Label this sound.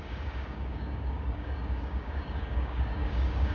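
train horn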